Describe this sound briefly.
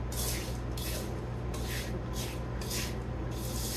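Silicone spatula tossing cut strawberries coated in sugar and cornstarch in a mixing bowl.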